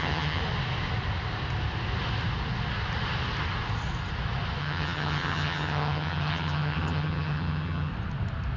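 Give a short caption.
A Boeing 787's jet engines running.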